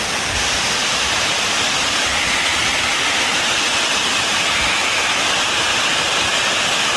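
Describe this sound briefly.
Water pouring over a river weir.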